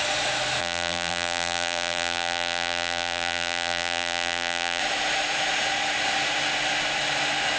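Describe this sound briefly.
CNC router spindle running at high speed while its fine engraving bit cuts into glass: a steady whine over a grinding hiss.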